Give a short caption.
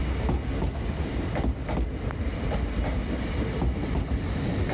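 Passing LNER Class 800 train.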